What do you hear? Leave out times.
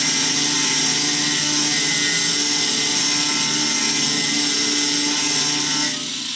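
Electric angle grinder cutting through steel, a loud steady grinding whine.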